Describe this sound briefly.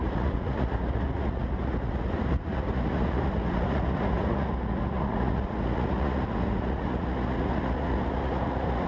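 A car at speed heard from a camera mounted on its roof: a loud, steady rush of wind over the microphone.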